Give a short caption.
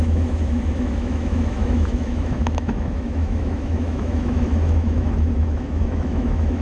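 Steady low rumble of wind on the microphone of a camera moving with a racing bicycle, with road and tyre noise beneath it and a few faint clicks.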